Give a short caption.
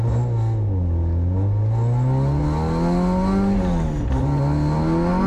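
H2B-swapped Honda Civic's naturally aspirated Honda H-series four-cylinder engine, heard from inside the cabin, accelerating hard through the gears.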